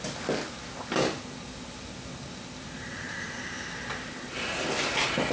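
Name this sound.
breathing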